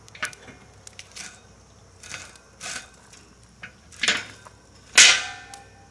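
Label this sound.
knocking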